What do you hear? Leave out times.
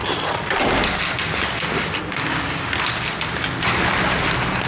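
Ice hockey practice on an indoor rink: skates scraping the ice and sticks and pucks clacking, with sharp knocks scattered throughout.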